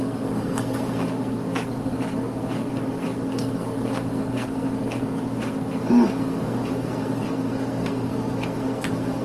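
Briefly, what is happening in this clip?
Crispy pan-fried bacon being bitten and chewed.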